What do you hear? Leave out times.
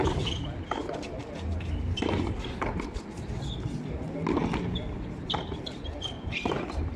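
A rally of frontón a mano: the ball struck by bare or gloved hands and smacking off the front wall and the concrete floor in sharp knocks at irregular intervals, with players' voices around them.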